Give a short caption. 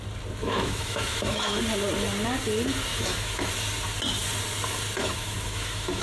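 Ground spices being stirred into a frying tomato-paste base in a pot, with a metal spoon scraping and knocking against the pot in irregular clicks.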